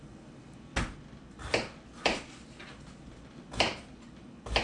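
Kitchen knife chopping a potato into chunks on a cutting board: five sharp knocks at uneven intervals, roughly a second apart.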